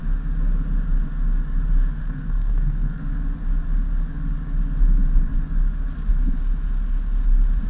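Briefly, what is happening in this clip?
Mercedes-Benz C-Class coupe driving on a wet road, heard from inside the cabin: a steady, loud low rumble of engine and road noise.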